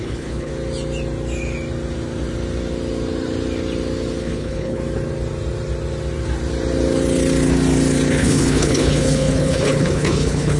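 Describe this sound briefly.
An engine idling steadily with a low hum.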